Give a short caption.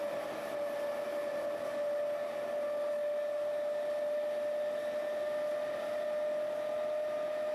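Brush TM2141C traction motors of a Class 321 electric multiple unit whining under power, heard from inside the carriage. The whine rises slowly and steadily in pitch as the train gathers speed.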